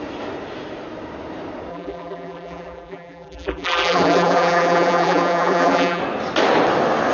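A subway train's rumble slowly fading. About three and a half seconds in, skateboard wheels start rolling loudly over the concrete platform with a sudden thump, and a second sharp knock comes a little before the end.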